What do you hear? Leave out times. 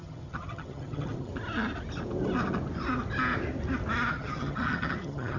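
Birds calling.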